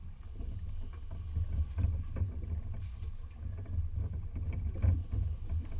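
Wind buffeting the microphone aboard an open center-console fishing boat, heard as a low, uneven rumble with scattered short knocks.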